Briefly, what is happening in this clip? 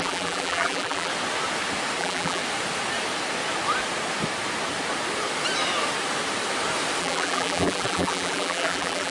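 Atlantic Ocean surf breaking and washing on a sandy beach: a steady, even rush of waves.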